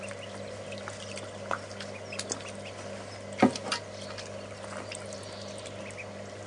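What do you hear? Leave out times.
Ducklings splashing and dabbling in a shallow tray of water, a steady light patter of splashes, trickles and drips with a few sharper clicks and splashes scattered through.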